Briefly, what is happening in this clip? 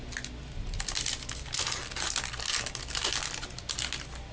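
Foil trading-card pack wrapper being crinkled and torn open: a couple of lone crackles.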